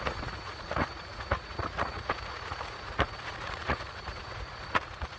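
Hull of a small motor yacht slapping and splashing through small waves while underway: irregular sharp slaps, a few a second, over a low rumble, with a faint steady high whine.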